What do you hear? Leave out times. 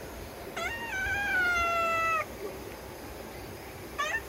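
Domestic cat meowing: one long meow that falls slightly in pitch.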